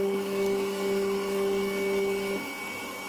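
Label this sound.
electric motor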